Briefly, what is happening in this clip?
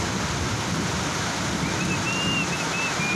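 Heavy monsoon rain falling steadily, with low rumbles of thunder swelling up a few times.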